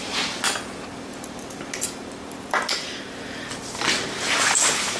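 Scattered light clicks and clinks of small hard medical instruments being handled and set down, with a short rustle about four and a half seconds in, over a faint steady hum.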